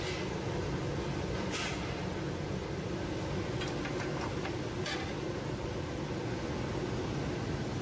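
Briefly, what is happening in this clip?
Steady loud drone of commercial kitchen exhaust fans and equipment.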